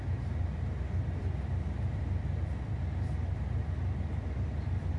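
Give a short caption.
Rear-mounted diesel engine of a Scania K320C bus idling steadily, a low even drone heard from inside the passenger cabin while the bus stands still.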